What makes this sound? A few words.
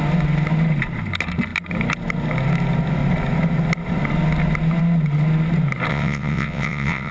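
car engine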